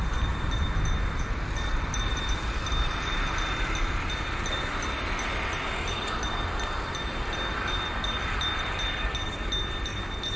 Garden Harbor Road, Shanghai - The sound of the bell
The sound of the bell, Riding a bicycle recycling garbage bells, Binaural recording, Zoom H6+ Soundman OKM II
Huangpu, Shanghai, China